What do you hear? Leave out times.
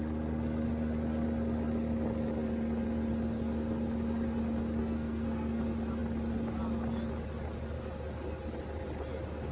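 A small boat's outboard motor running at a steady cruising speed.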